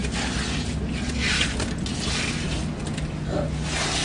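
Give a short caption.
Hands scraping and patting wet mud while shaping a mud hearth, in irregular rustling strokes, over a steady low hum.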